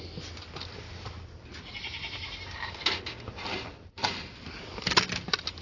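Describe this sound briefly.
Handling noise from swapping rabbit waterers: a series of sharp knocks and clatters of plastic water jugs and an iced-up container being moved, with rustling of a plastic bag in between.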